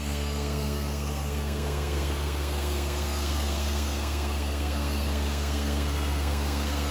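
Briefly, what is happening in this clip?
High-pressure washer running.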